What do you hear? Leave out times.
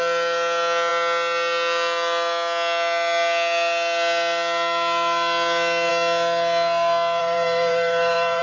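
Marathon-labelled ACA Allertor rotating electromechanical siren sounding a chord held at a steady pitch. It swells and fades slowly as its two horns turn.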